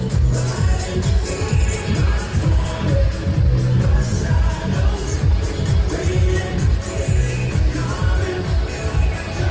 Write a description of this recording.
Soundwalk at the lunapark, where each spring a folk fair takes place.